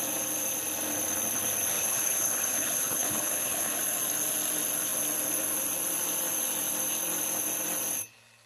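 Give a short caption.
Angle grinder fitted with a diamond core bit, drilling into a granite countertop: a loud, steady high-pitched whine.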